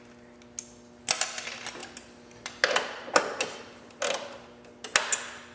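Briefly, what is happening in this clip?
Irregular clicks, taps and short scraping rattles of a 4mm Allen wrench working a small bolt out of a Victory Vision motorcycle's dash switch panel, metal tool against bolt and plastic panel.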